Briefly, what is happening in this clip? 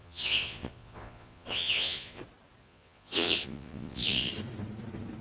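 A small songbird calling.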